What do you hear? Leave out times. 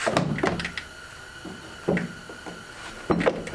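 Redrock 4x4 plastic snorkel body knocking and bumping against a Jeep's fender and windshield pillar as it is held up and test-fitted: a run of irregular knocks and thuds.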